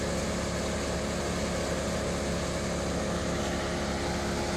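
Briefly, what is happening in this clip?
The engine of a tree crew's machinery running steadily at a constant speed, a loud even drone with a fixed pitch that does not rev up or down.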